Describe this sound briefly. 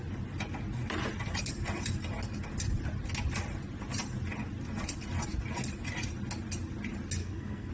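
Small irregular metallic clicks and taps from a braided stainless steel water hose's nut being handled and threaded by hand onto an angle valve.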